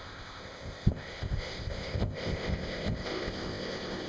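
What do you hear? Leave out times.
Freight trains running on the rails: a steady rumble of wheels on track.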